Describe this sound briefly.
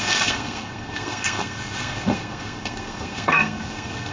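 Eating sounds.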